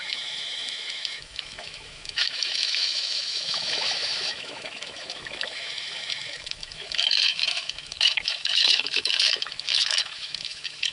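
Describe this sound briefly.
Underwater sound from a scuba dive.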